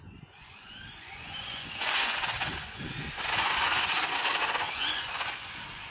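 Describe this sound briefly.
Brushless electric RC car running on asphalt: a high motor whine rising and falling with the throttle over tyre noise.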